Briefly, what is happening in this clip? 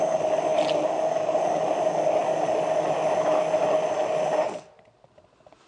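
Handheld stick blender running in a jug of torn paper and water, grinding it into pulp for homemade paper.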